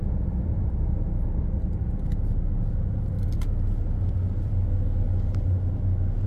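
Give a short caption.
Steady low hum of a ship's machinery running.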